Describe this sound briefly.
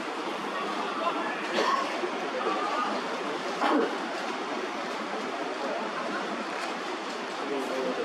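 Ballpark crowd chatter throughout.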